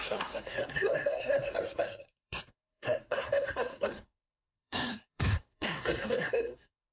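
Men laughing, then short bursts of laughter and coughing, with the sound dropping to dead silence between the bursts.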